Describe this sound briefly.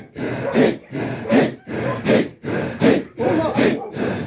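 Sufi 'imara (hadra) dhikr.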